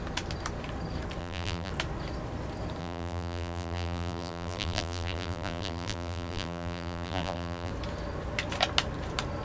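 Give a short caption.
Puppies moving about and feeding at a plastic tray on a concrete floor.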